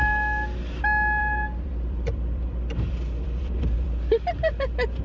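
Car interior: a two-tone dashboard chime beeps three times about a second apart over the steady hum of the idling engine, while the windshield wipers sweep heavy snow off the glass, with a few faint ticks and short squeaks later on.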